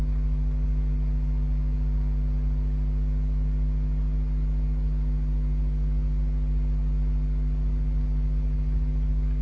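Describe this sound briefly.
Steady electrical mains hum with a stack of evenly spaced overtones on the nest-box camera's audio line.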